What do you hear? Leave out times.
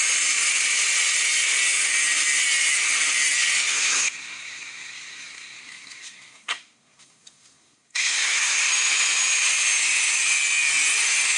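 Handheld power tool cutting through a freezer's refrigerant lines.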